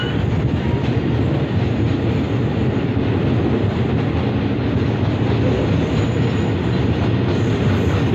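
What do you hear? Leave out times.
Freight train of tank wagons rolling past with steady wheel-on-rail noise and clicking.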